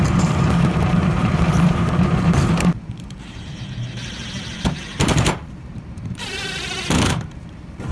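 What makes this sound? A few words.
power drill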